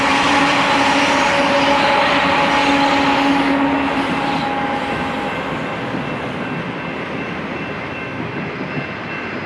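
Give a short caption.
BNSF diesel locomotives passing close by with the horn sounding.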